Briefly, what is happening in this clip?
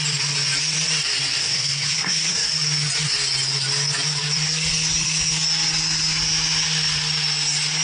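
Angle grinder with a sanding disc running steadily against a steel plate, giving a constant motor hum under a high abrasive hiss.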